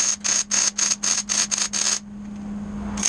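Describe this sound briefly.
Arc welding on steel unistrut channel.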